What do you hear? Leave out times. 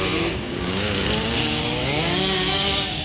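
Several kids' motocross bikes riding past, their small engines revving with a buzzing note.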